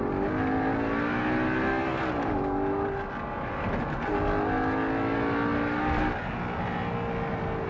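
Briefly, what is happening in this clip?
A Bentley's V8 revved hard through its twin exhaust tailpipes, its pitch sweeping up and falling back several times.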